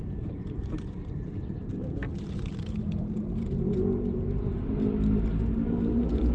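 An engine running at a steady pitch, growing steadily louder as it draws closer, with a deep rumble building over the last couple of seconds.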